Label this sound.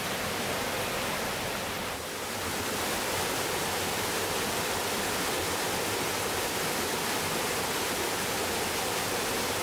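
stream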